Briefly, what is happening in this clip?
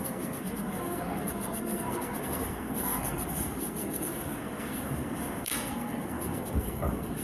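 Green colored pencil scratching on paper as a leaf outline is sketched, in soft strokes.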